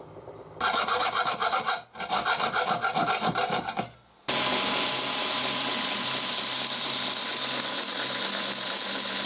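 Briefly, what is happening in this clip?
Hand rubbing and filing on a workpiece, scratchy and uneven with occasional sharp clicks.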